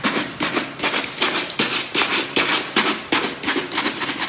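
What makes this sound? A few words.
shoe brush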